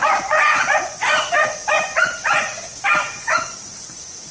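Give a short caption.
A pack of hunting beagles baying.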